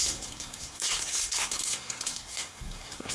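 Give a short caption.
A trading card pack wrapper being torn open and crinkled by hand.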